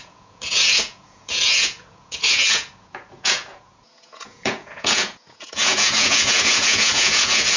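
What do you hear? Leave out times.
Hand sanding of a small pocket-knife blade with a sandpaper-covered block, taking off rust and scratches.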